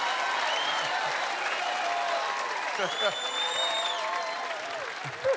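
Theatre audience laughing and applauding, with two long high whistles and scattered whoops; the applause eases off near the end.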